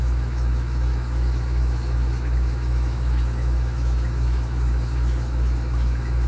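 A steady low hum with a slight, even throb, as from a motor or fan running. No distinct pick clicks stand out above it.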